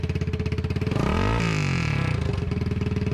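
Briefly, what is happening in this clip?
Icebear Champion 125cc single-cylinder four-stroke mini bike idling steadily through its aftermarket My Trail Buddy exhaust.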